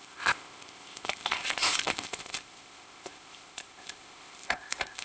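Sharp wooden knocks of a baton striking a knife as resin-rich fatwood is split into pieces: a few strikes in the first two seconds with a brief rasping noise among them, a pause, then two more knocks near the end.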